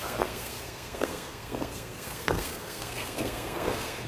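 Figure skate blades on rink ice as a skater pushes off and glides, a short scrape with each of about four strokes, over a steady low hum.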